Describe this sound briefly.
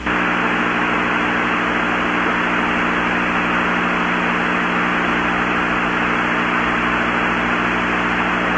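Steady hiss with a low hum and a faint high whine from an open broadcast audio line carrying no speech.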